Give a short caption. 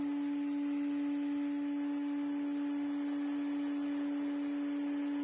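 Handheld electric blower running steadily: a strong, even motor hum over rushing air.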